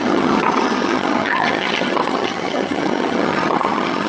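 Tennis ball struck back and forth by rackets in a baseline rally: three sharp hits about a second and a half apart.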